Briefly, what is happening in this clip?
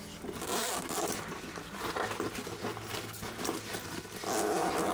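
Zippers and nylon fabric of a Shimoda Explore v2 30 camera backpack being handled: zips pulled in short, irregular bursts, with fabric rustling between them.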